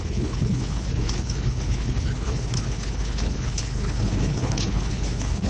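Squall wind buffeting the microphone: a steady low rumble with no let-up, and a few faint ticks over it.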